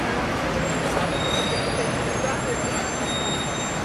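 Busy city street noise: steady traffic and the voices of passers-by, with thin high squealing tones coming and going through the middle, such as vehicle brakes make.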